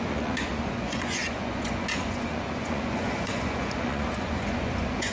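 Chopsticks clicking against a white compartment tray and side-dish bowls while picking up food, about seven sharp clicks spread unevenly, over a steady background hum.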